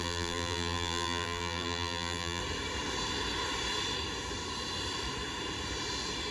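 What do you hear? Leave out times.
Antonov An-124-100's four D-18T turbofan engines running at taxi power.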